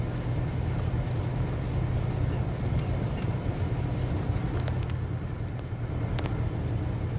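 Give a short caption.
Semi truck's diesel engine running steadily at low speed, heard from inside the cab, with tyre noise from a dirt road and a few brief rattles.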